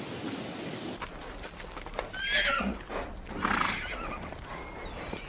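A horse whinnies twice, about two and a half and three and a half seconds in, each call falling in pitch, over the beat of galloping hooves.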